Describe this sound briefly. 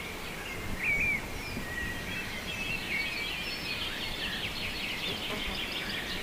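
Forest songbirds singing together: a steady chorus of many short, overlapping chirps and warbles.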